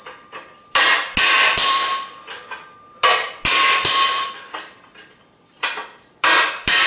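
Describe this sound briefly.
Hand hammer striking a hand-held chisel walked along a slit in a red-hot mild steel bar on the anvil, splitting the bar. It comes as quick runs of sharp blows, each leaving a metallic ring, broken by short pauses.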